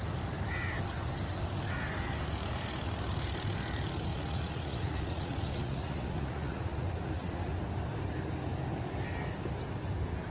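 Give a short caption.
Crows cawing now and then, a few short calls scattered over a steady low outdoor rumble.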